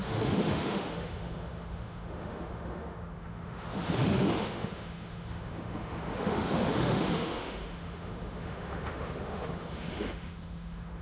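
Small waves lapping onto a sandy shore, each wash swelling and then fading, about three clear ones with a smaller one near the end, with some wind on the microphone and a faint steady low hum underneath.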